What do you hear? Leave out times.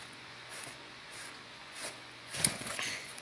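Cardboard box rustling and scraping in short, irregular bits with light clicks, as a cat moves about inside it and a hand works at the opening.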